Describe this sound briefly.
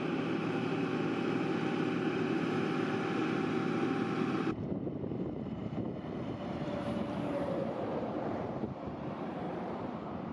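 Ford water tender truck running steadily as it sprays pink liquid from a side nozzle, an even engine-and-pump drone with a spray hiss.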